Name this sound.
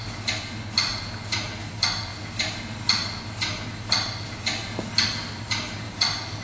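ticking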